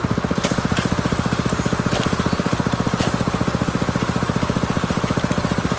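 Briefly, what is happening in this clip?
Small gasoline water-pump engine feeding a high banker, running steadily at a constant speed.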